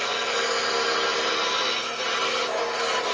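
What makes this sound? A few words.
scroll saw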